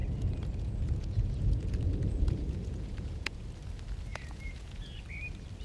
Das Nasse Dreieck (The Wet Triangle), wildlife and the distant city in a secluded green space, once part of the Berlin Wall, Berlin, Germany - Spatial thunder, crackly rain, evening blackbirds
Deutschland, 11 March 2021